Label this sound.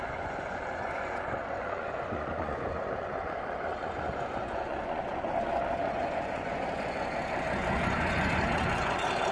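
truck engine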